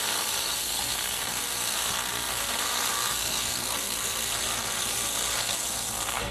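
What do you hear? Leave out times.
AC TIG welding arc on aluminum buzzing harshly.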